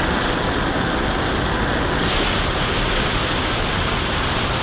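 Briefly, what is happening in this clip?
Wind rushing over the microphone of an action camera riding on a flying RC plane, with the high whine of its brushless electric motor and propeller, a Turnigy D3536 1450kv spinning an 8x6 prop.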